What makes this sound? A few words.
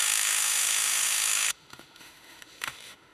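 power driver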